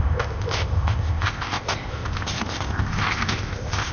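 Footsteps and scuffs on rough, debris-strewn ground, with scattered sharp clicks, over a low rumble that fades after the first second and a half.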